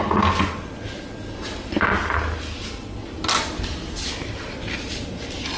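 Plastic microwave idli-stand trays and kitchen utensils being handled on a countertop: a few separate knocks and clatters, the sharpest about three and a half seconds in.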